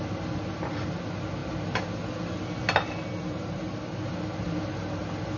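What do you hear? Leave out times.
Broccoli and chicken stir-frying with sauce in a stainless steel wok: a steady sizzle, with a spatula scraping and tapping the pan now and then.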